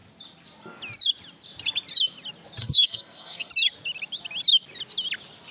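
Kecial kuning Lombok (a yellow white-eye) calling: sharp, high, falling chirps about once a second, with quicker twittering notes in between.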